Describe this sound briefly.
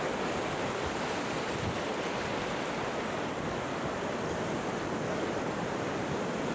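Ocean surf breaking and washing up the sand at the water's edge: a steady rushing of waves.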